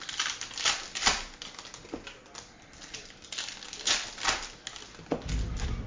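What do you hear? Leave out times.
Foil trading-card pack wrappers crinkling and being torn open by hand, with cards handled and flipped through in quick, sharp rustles.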